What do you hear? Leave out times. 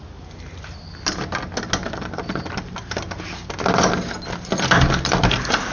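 Keys jangling and a key being worked in a wooden door's knob lock.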